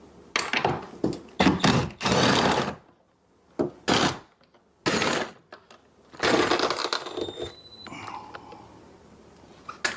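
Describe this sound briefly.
Hand tools working on metal: a socket wrench and extension clicking and knocking while bolts are undone under a jet boat's pump. Scattered taps.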